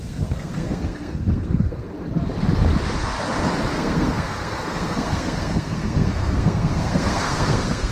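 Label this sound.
ocean waves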